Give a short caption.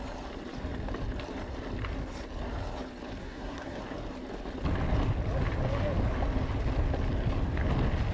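Wind buffeting the microphone of a camera mounted on a moving mountain bike, with a heavy low rumble from riding over the rough dirt and grass track.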